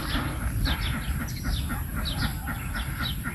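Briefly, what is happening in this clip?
Birds chirping: many short, quickly falling notes in rapid succession, over a low rumble.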